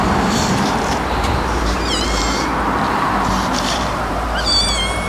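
Kitten meowing twice in high, thin calls: a short one about two seconds in and a longer, level one near five seconds.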